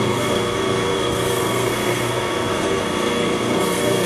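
Steady background hum with a constant hiss, unchanging throughout.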